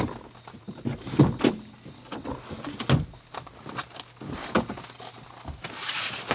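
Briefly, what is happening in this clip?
Clunks and knocks of car seats being folded flat.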